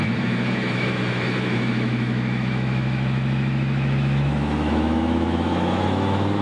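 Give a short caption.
Dodge Viper's 8.4-litre V10 with a full catted Belanger exhaust, running on a Dynojet chassis dyno. It runs steady in gear.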